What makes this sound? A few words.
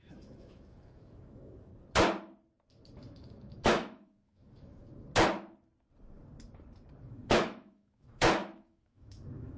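pistol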